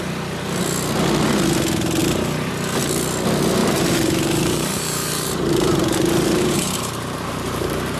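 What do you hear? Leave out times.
Toro 621 QZR single-stage snow blower running steadily as it clears snow, its engine note dipping and shifting briefly a few times.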